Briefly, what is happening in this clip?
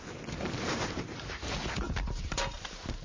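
Rustling, knocks and thumps of equipment being handled close to the microphone, with indistinct voices.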